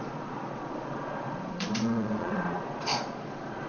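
Small sharp clicks, two close together and one a second later, as makeup things are handled. A short hummed note rising and falling sits under steady background hiss.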